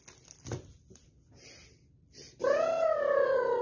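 Plastic snack wrapper crinkling and rustling with small clicks as it is handled. About two and a half seconds in comes one long, high-pitched vocal sound that rises a little and then slowly falls.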